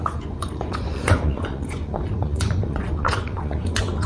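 A person chewing soft, chewy Turkish nougat close to the microphone: a run of faint, irregular wet mouth clicks and smacks.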